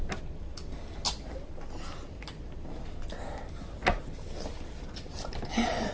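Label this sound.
eating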